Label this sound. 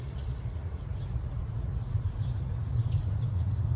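birds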